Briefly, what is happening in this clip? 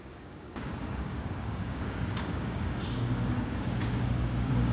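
City street traffic noise, with a steady hum of road vehicles.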